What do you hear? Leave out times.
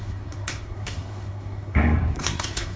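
Siamese kittens' claws catching and scratching on a rope-wrapped scratching post as one climbs it: scattered light clicks.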